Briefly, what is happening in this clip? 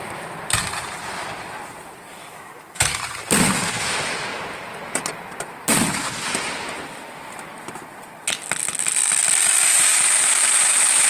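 Fireworks: several sharp bangs of aerial shells bursting, each with a short echoing tail.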